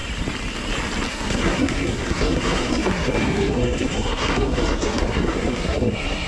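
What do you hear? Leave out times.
Mountain bike descending a dirt trail: a steady rush of tyre noise and wind on the microphone, with scattered clicks and rattles from the bike over bumps.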